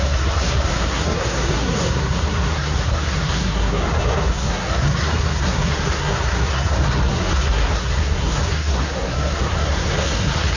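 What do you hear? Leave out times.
Steady low rumble with a light hiss.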